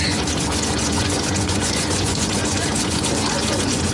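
A pot of thick red stew bubbling at the boil, a steady crackle of many small popping bubbles, with a low steady hum underneath.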